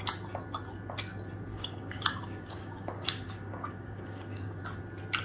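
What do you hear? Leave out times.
Close-miked chewing of steamed momos, with many short, irregular wet clicks and smacks of the mouth.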